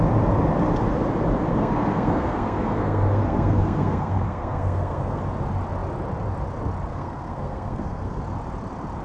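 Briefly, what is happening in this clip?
A train passing close by.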